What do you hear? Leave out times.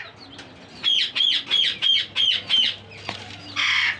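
Indian ringneck parakeets calling: a fast run of repeated chattering calls.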